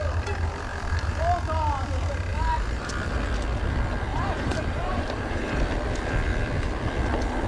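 Mountain bike rolling along a dirt forest trail, covered by a heavy, steady low rumble of wind on the camera microphone, with a few sharp clicks and rattles from the bike.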